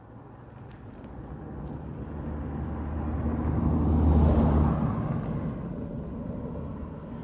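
A car passing by on a narrow, rough road: engine and tyre noise build to a peak about four and a half seconds in, then fade as it drives away up the road.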